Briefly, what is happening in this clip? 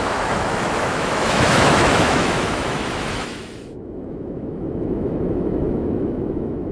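Ocean surf breaking and washing up a beach in swells.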